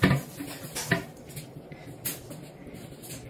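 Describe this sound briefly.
Scattered light knocks and clunks of things being handled and set down in a small tiled bathroom.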